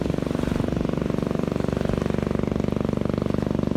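Small boat's engine running steadily at constant speed, with an even, rapid pulse.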